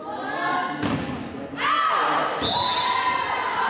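A volleyball smacked by a hand about a second in, then spectators shouting and cheering loudly, echoing in the gym.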